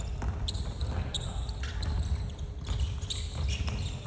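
Basketball game on an indoor hardwood court: a ball bouncing, players' footsteps and voices echoing in the gym, over a steady low rumble.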